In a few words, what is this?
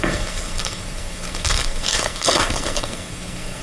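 card wrapper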